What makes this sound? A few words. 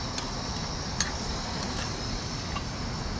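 wind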